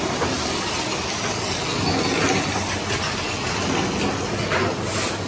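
Big Thunder Mountain Railroad mine-train coaster rattling along its track, with wind and track noise. A heavy low rumble comes in near the end.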